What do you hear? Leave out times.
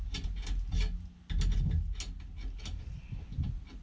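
Hand tools at work: a quick run of sharp clicks and knocks.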